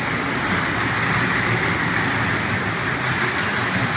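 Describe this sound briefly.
Kids' ride train running on a steel track, its cars and wheels giving a steady mechanical running noise.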